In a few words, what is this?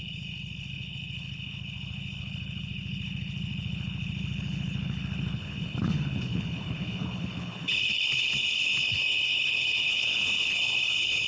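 insects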